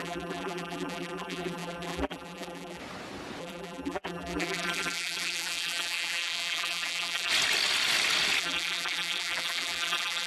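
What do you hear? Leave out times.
Chicken wings frying in hot oil in a pot over a wood fire.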